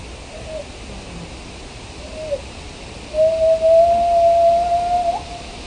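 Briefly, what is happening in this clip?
A whistle-like call in the forest quiet: two short pitched blips.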